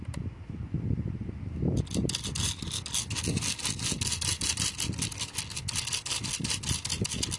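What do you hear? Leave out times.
Small electric fan in a homemade toy exhaust-fan housing whirring with a fast, even buzz.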